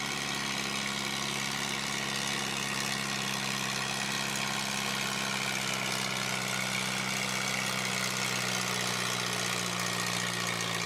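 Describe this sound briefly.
Four-cylinder engine of an antique McCormick Farmall tractor running hard while pulling a weight-transfer sled, its pitch sagging slowly as it lugs down under the growing load.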